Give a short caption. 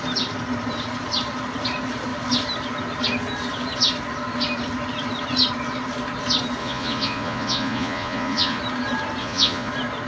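Two pigs eating dry feed off a concrete pen floor.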